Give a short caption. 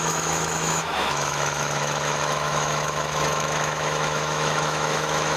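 Swaraj 855 tractor's diesel engine running flat out under heavy load, straining against an opposing tractor in a tug-of-war, with the rear tyres spinning in the dirt.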